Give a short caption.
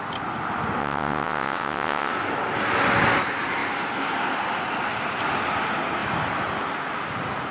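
Steady rush of road traffic on a highway, swelling and fading as vehicles pass.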